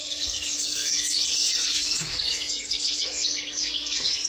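European goldfinches singing: a dense, unbroken stream of fast twittering chirps and trills. A faint steady hum runs underneath.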